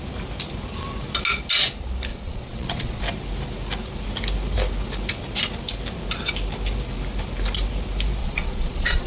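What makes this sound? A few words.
cutlery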